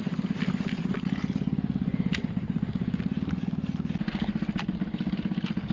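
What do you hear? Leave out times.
Small boat engine running steadily as the boat moves along.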